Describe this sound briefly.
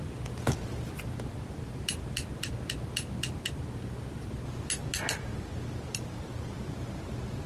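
Gel nail brush clinking against the rim of a small glass dappen dish as it is dipped in slip solution and wiped: light, ringing glassy clinks. A single click.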